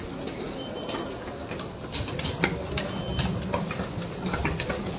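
Scattered sharp clicks and taps at uneven intervals over a low background murmur that swells in the middle.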